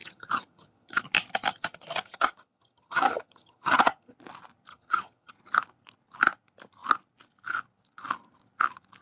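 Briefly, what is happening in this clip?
Close-miked chewing of crispy fried vegetable crackers.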